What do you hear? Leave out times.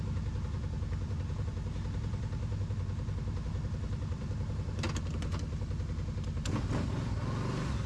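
V-twin ATV engine running steadily at a constant pace.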